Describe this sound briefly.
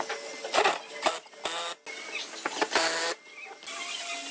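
Cordless drill running in short bursts, its pitch rising and falling as it drives into the wooden parts, cut together with knocks and scrapes of the wooden pieces being handled on the workbench.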